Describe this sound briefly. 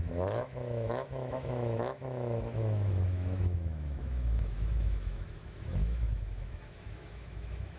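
Honda Civic EG engine through a Ganador full titanium exhaust, idling between quick throttle blips.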